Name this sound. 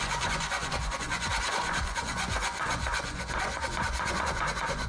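hacksaw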